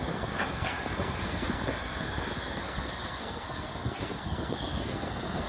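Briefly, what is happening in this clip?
Kobelco SK250 hydraulic excavator running steadily under load as it digs soil and swings to load a dump truck.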